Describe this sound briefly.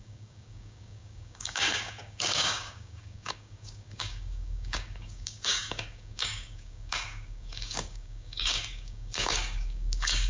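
Sharp plastic clicks and cracks from a flower-shaped plastic slime container being handled and its clear compartments pried apart. Scattered single clicks come one after another.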